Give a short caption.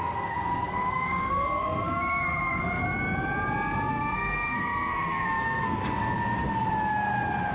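Fire truck sirens wailing as the trucks drive off. Two sirens overlap, rising and falling slowly in pitch.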